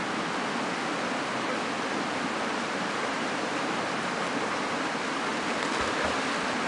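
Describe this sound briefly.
Shallow river water rushing steadily over a rocky bed.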